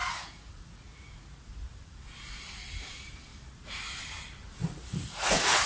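A man breathing hard between sets of burpees, in short noisy breaths. Near the end he drops into a burpee, with a strong exhale and a sharp thump of his hands meeting the rubber floor mat.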